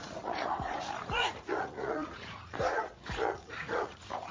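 Dogs barking over and over, the barks overlapping at roughly two to three a second, with a few deep thuds among them.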